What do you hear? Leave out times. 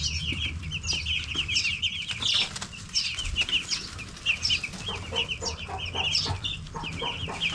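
A flock of 10-day-old broiler chicks peeping continuously, many short high chirps overlapping.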